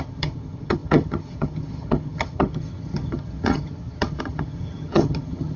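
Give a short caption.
Hand screwdriver turning screws into a plastic wall plate.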